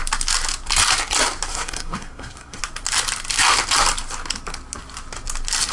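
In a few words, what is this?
card pack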